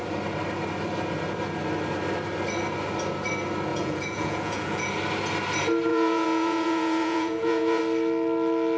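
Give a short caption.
Diesel locomotive running steadily as it rolls along the track.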